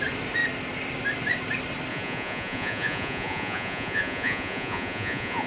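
Francolin (teetar) chicks peeping: short, high cheeps at irregular intervals, with a few lower, falling notes in the second half.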